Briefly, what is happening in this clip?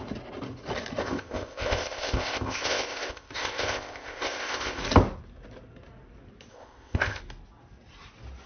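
A cardboard shipping box is torn open along its tear strip: ripping and rasping cardboard, with flaps rustling and scraping as they are pulled back.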